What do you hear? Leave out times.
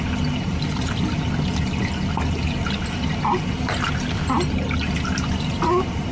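Tap water running in a thin steady stream into a sink, with small splashes and drips as a baby is washed under it, over a steady low hum.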